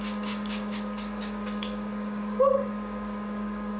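e.l.f. hydrating face mist pump spray bottle, pumped about eight times in quick succession, roughly four short sprays a second, over a steady low hum. A short pitched note follows about a second later.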